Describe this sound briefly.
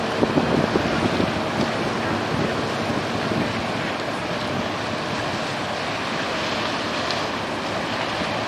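Steady wind buffeting the microphone over river water, with the low, steady hum of a small workboat's engine running as it holds against the mooring pontoon. A few brief knocks.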